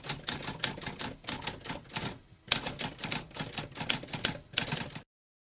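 Typewriter typing: a rapid run of key strikes with a brief pause about halfway, then an abrupt stop about a second before the end.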